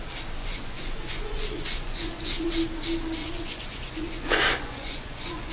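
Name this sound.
safety razor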